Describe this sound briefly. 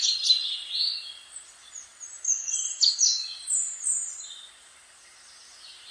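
Small songbirds chirping and singing in busy bursts of quick, high notes, with short pauses between bursts, over a faint, even hiss.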